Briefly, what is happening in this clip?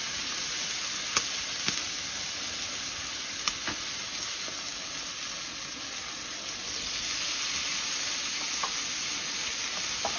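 Chicken grilling over a fire.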